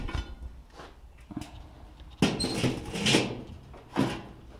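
Lit charcoal briquettes tipped from a metal chimney starter, clattering and scraping onto the lid of a cast-iron Dutch oven, with knocks of the chimney. It comes as a string of short clatters, with a longer, louder scraping clatter about two and a half to three and a half seconds in.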